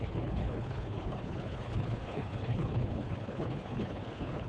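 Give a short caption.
Heavy rain, heard in several clips cut together, the first part from inside a car with rain on the windscreen, over a steady low rumble. The sound changes abruptly at each cut. Late on the low rumble drops away, leaving only the hiss of rain.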